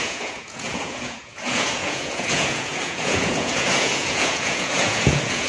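Clothes being rummaged and shifted by hand, a continuous rustling swish with a short lull about a second in.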